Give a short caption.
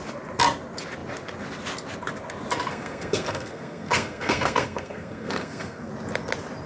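Handling noise from a hand-held phone being moved about: scattered soft clicks, knocks and rubbing.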